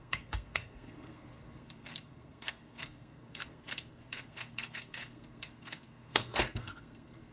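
Fully 3D-printed plastic Predator claw grabber being worked by hand: irregular light plastic clicks and clacks as the scissor-style handles are squeezed and released and the claws open and shut. A few louder clacks come close together toward the end.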